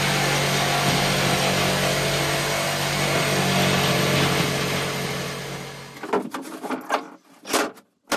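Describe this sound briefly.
A small handheld corded power tool runs steadily at high speed against a sheet of OSB, cutting into it.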